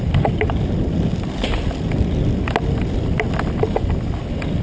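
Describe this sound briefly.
Wind rushing over the camera's microphone and tyre rumble from a road bike rolling on asphalt, a steady low rumble. Scattered sharp clicks and knocks come in irregular clusters, from bumps and rattles on the moving bike.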